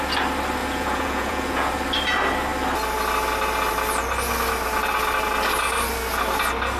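Steady low engine hum, typical of the forklift idling alongside, with a few light metal knocks and some rough scraping from work on the ride's steel tower.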